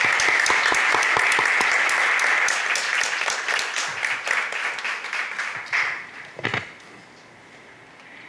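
Audience applauding: dense clapping that thins out and dies away about seven seconds in. There are a couple of heavier knocks near the end.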